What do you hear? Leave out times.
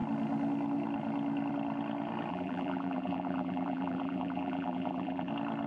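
Ford Mustang V6 engine idling steadily on a cold start through its aftermarket exhaust, catalytic converters still fitted.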